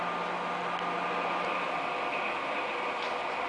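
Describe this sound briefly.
Cabin noise inside a Korail 311000-series electric train coming to a stop at a platform: a steady hum and hiss with faint whining tones and a few light clicks.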